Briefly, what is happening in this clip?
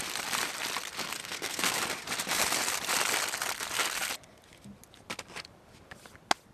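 Aluminium foil crinkling as it is folded and crimped into a packet around green beans.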